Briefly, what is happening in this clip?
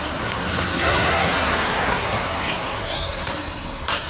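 Road traffic.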